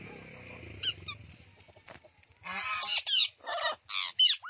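A group of pet parrots, ringneck and Alexandrine parakeets with a blue-and-gold macaw, squawking and screeching. The calls are faint at first. From about three seconds in come several sharp, loud calls, some sliding up or down in pitch.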